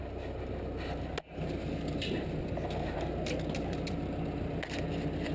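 Forklift engine running steadily with a low hum, with scattered rattles and clicks. A sharp click about a second in, and the sound briefly drops out.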